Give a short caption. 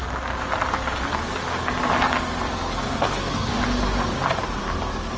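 A car driving slowly over dirt and stony ground: a low engine rumble, with scattered clicks and crackles from stones under the tyres.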